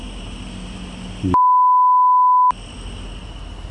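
Censor bleep: a single steady beep lasting about a second, starting about one and a half seconds in, with all other sound cut while it plays. Around it is a steady low background noise.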